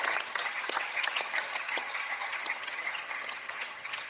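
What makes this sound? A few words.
applause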